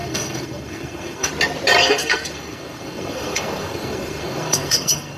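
Steel engine parts clinking and tapping as a Honda TMX125's kick-starter spindle assembly, with its spring, collar and washer, is fitted into the crankcase. Scattered light clicks, a cluster about two seconds in and a few more near the end.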